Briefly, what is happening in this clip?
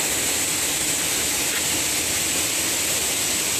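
Steady hiss of rushing water from a spring-fed stream, even throughout.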